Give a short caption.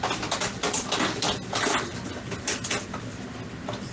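Makeup brush strokes sweeping on skin.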